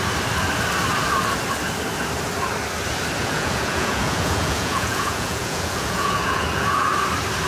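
Blizzard wind: a steady rushing noise with a whistling tone that swells and fades a few times.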